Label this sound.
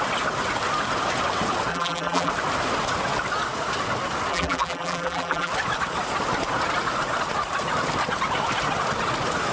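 chickens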